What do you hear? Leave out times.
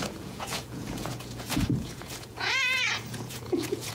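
Domestic cat meowing.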